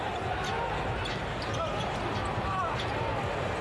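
Basketball being dribbled on a hardwood court under the game's low court sound, with a few faint short squeaks.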